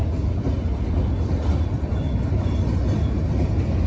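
Copper Basin Railway train passing close by, a locomotive pushing a string of ore cars: a steady, loud, low rumble of the train on the rails.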